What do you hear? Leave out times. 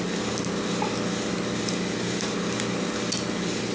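Scattered light clicks and scratches of hands handling the metal parts of a Carter BBD carburetor as the remains of the air horn gasket are picked off, over a steady low hum.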